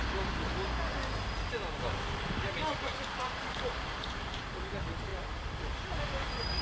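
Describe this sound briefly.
Steady low rumble of street traffic and a city bus standing at the stop with its engine running, with indistinct voices over it.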